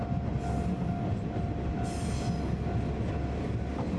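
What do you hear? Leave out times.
Level-crossing alarm ringing steadily as a two-car diesel railcar runs slowly through the crossing.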